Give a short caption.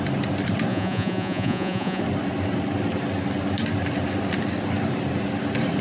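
Scattered light clicks and taps from handling the metal chassis of a car stereo head unit and its cable.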